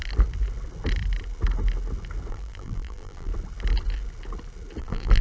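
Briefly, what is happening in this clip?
Water splashing and slapping against a stand-up paddleboard as it is paddled, over a steady low rumble.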